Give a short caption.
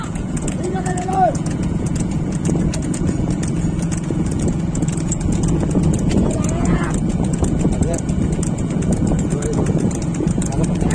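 Bull's hooves clattering on a paved road as an ox-racing cart is driven along at speed, over a steady low drone.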